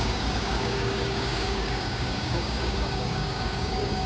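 Steady rushing noise with a faint engine hum from an armoured water-cannon truck working close by.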